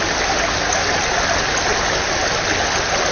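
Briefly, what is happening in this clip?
Creek water running, a faint steady rush with small scattered high drips.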